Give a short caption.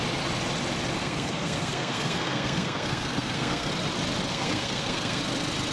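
Vintage motorcycle engines running as several bikes ride slowly past in a parade, a steady, unbroken mix of engine noise.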